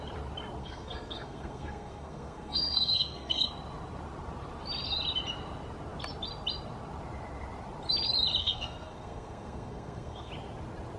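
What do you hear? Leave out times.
Adult bald eagle calling.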